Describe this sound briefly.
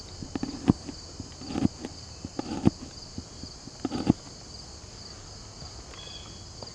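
Steady high-pitched chorus of crickets and other insects.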